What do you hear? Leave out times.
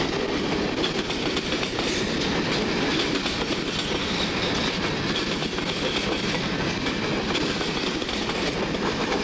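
Freight cars of a CSX train rolling past close by: a steady rumble with the clatter of steel wheels over the rail joints.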